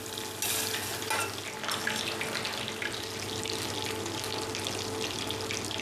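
Clarified butter sizzling and crackling faintly in a frying pan. Two light clicks of cutlery on a plate come about a half and one seconds in.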